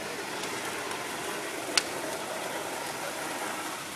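Water from a garden hose hissing steadily as it sprays onto a burning wooden booth, with one sharp pop about two seconds in.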